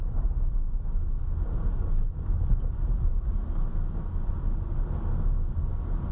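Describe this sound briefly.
Car driving downhill, heard from inside the cabin: a steady low rumble of engine and tyre noise on the road surface.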